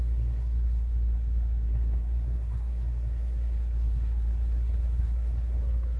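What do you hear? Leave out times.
A Chevrolet Vectra's four-cylinder engine idling: a steady, loud low hum heard from beside the car.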